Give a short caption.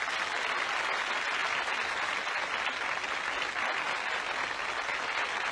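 Large audience applauding, starting abruptly and keeping up at a steady, dense level.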